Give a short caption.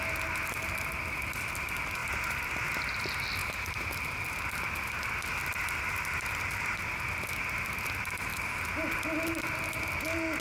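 Night ambience of crickets chirring in a steady high chorus.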